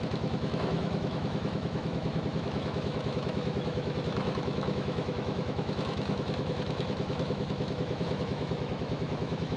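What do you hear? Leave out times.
A belt-driven meatball grinder runs steadily, powered by a small engine with a rapid, even pulsing beat.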